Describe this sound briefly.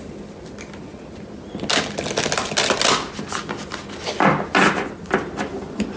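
A deck of oracle cards being shuffled by hand, the card edges flicking and rustling in about six short bursts with quiet pauses between them.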